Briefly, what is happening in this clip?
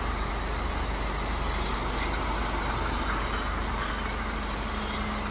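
Scania 114 380 truck's six-cylinder diesel engine idling steadily.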